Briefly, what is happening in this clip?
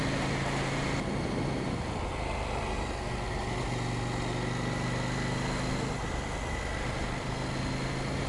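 Adventure motorcycle engine running steadily as the bike rides along a gravel road, its pitch shifting a little with the throttle.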